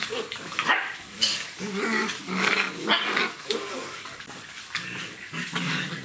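An adult female Czechoslovakian wolfdog growling and giving short barks over and over: a warning correction, scolding puppies that tried to suckle.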